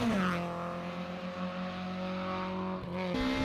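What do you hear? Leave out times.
Rally cars on a tarmac stage at full throttle, one pass after another, each engine revving up hard and dropping at each gear change.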